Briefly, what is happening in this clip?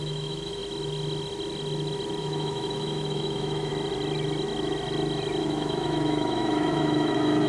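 Blimp's engines and propellers droning, growing steadily louder as it approaches overhead, with a slow regular throb.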